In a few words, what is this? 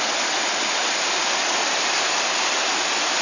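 rushing water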